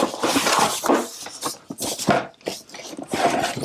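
Rustling and knocking of packaging as the Tesla Gen 3 Wall Connector and its heavy coiled charging cable are lifted out of the cardboard box, with one sharp knock about two and a quarter seconds in.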